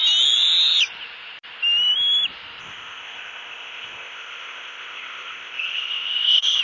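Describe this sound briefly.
Bald eagles calling: short bouts of high, thin whistled notes that rise in pitch, repeated with pauses between bouts, over a steady faint hiss.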